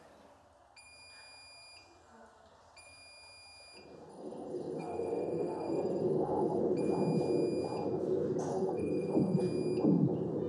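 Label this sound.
medical alarm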